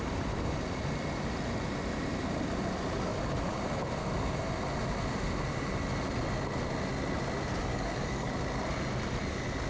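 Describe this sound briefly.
Dual-sport adventure motorcycle underway at a steady pace: a steady drone of engine and wind noise with a faint constant whine.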